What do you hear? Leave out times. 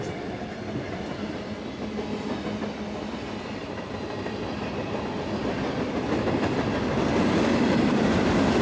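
Norfolk Southern freight train approaching and passing.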